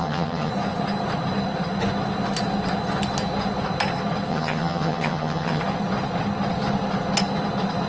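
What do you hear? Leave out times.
Metal lathe running steadily, its chuck spinning a small steel spacer, with a steady hum and a thin high whine.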